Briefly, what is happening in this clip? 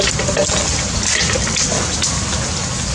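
Outdoor ambience with a steady hum of insects and scattered light clicks and crackles.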